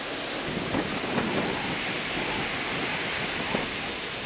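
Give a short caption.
Surf breaking steadily onto a sandy beach: a continuous wash of waves with a few louder crashes, and wind blowing across the shore.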